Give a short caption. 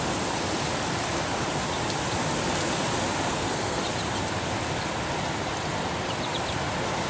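Steady heavy rain from a hurricane falling on a wet street and lawn, an even hiss, with a few faint drip ticks.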